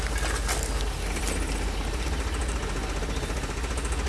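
Safari vehicle's engine running at idle: a steady, low-pitched drone that holds level throughout, with a few faint brief ticks above it.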